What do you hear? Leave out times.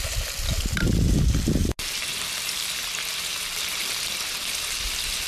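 Scallop meat and roe sizzling as they fry in a pan, a steady hiss.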